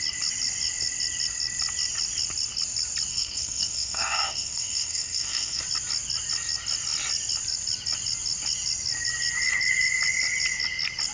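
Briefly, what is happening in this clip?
Night chorus of crickets: a steady, fast-pulsing high trill.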